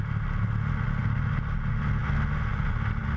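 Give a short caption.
Luscombe light aircraft's piston engine and propeller at full takeoff power, a loud steady drone through the takeoff roll and lift-off.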